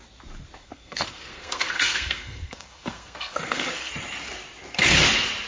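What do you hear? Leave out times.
A house's storm door and front door being opened and passed through, with rattling and knocks.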